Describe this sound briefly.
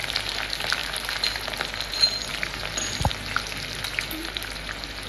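Freshly added sliced onions deep-frying in hot oil, a steady sizzle dotted with small crackling pops that slowly grows quieter.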